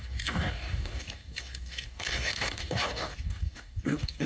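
Clicks, taps and rustles of eating rice by hand from metal bowls, with a louder scraping rush about two seconds in and two short pitched cries near the end.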